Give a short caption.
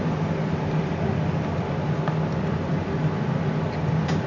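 Scattered light clicks and taps of fingers handling a smartphone's metal frame and a small metal part, over a steady background hum.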